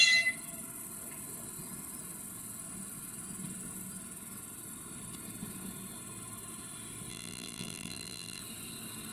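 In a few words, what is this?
train horn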